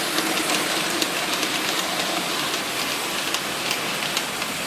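HO scale Märklin model train rolling along the track, its wheels rattling over the rails and fading away about halfway through. Under it runs a steady hiss with faint scattered clicks.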